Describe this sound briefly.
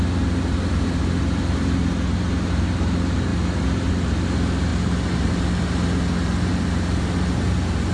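Robinson R22 helicopter in cruising flight, heard from inside the cabin: the steady drone of its four-cylinder piston engine and rotor.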